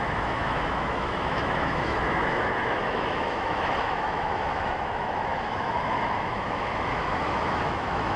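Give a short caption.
Steady, loud jet engine noise from a Boeing 747-400 freighter's four engines as it flies low on approach to land.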